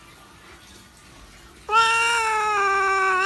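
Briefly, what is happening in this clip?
Domestic cat yowling in protest at being held.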